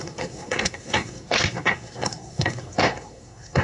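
Tarot cards being shuffled and handled by hand: an irregular run of soft card clicks and flicks, a few sharper ones among them.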